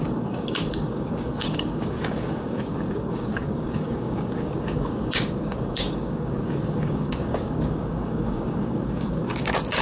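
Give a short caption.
Chunks of dry clay being bitten and crunched.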